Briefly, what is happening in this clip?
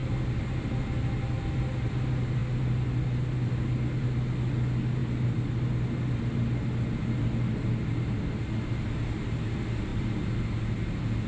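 Boeing 777-300ER's GE90-115B turbofan engines at taxi power, heard from inside the cabin.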